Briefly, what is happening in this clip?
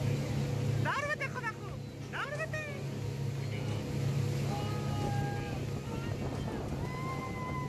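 Water taxi's motor running steadily under way, a low drone with the rush of water and wind over it; voices call out briefly over it.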